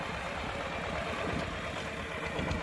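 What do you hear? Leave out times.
Kubota tractor's diesel engine running steadily under load while plowing.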